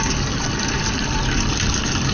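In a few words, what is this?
water pouring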